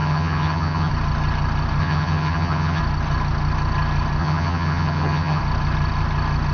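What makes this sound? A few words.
tractor engine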